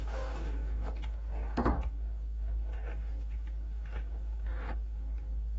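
Handling noise from leather dress shoes being turned over in the hands: faint rustles and light taps, with one louder knock about one and a half seconds in, over a low steady hum.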